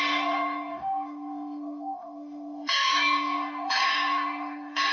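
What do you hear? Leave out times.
Hanging brass temple bells struck one after another, each ringing on with a long fading tone.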